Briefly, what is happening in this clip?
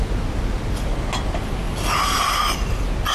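Aerosol carburettor cleaner spraying through its extension straw into the jet holes of a carburettor body, in four short hissing bursts. It is flushing passages clogged with dirt.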